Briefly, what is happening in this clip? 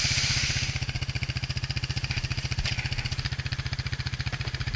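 ATV engine running while towing a loaded sled through snow.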